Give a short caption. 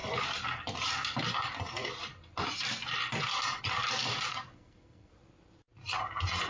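Almonds and cashew nuts stirred in a non-stick frying pan with a large cooking spoon.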